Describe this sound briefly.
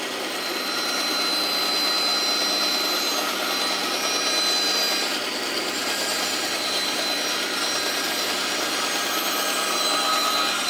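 Bandsaw cutting a curved wooden board lengthwise, a steady sawing sound with a faint whine as the board is fed through.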